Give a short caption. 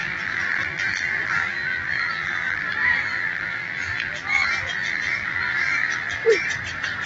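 Continuous chatter of many birds calling, a steady mix of short calls.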